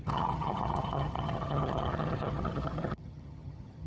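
Liquid being poured into a cup, its ringing tone rising slightly as the cup fills. It starts just after the beginning and cuts off abruptly about three seconds in.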